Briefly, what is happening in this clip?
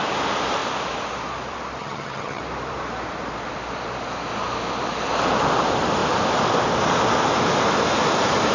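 Ocean surf breaking and washing up the shore, a steady rush that swells and eases in long surges as the waves come in.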